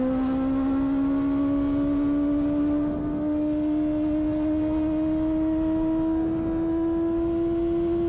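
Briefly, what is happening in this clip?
Kawasaki inline-four sportbike engine running at high revs while cruising.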